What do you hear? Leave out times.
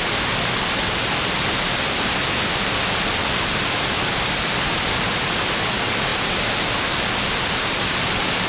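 River waterfall: water pouring over the falls in a steady, unbroken rushing hiss.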